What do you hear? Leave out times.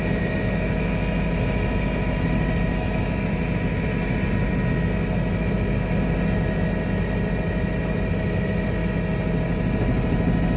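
Helicopter in steady forward flight: a constant engine and rotor drone, with a low rumble and several steady high whines over it.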